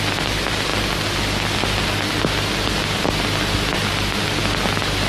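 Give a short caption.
Steady hiss and low hum of an old film soundtrack, dotted with irregular crackles and pops.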